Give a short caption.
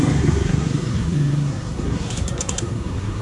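A Fnhon Blast folding bike being folded by hand.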